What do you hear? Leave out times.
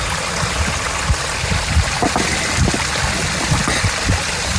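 Hands working in shallow pond water, with irregular small splashes and low knocks, over a steady background hiss.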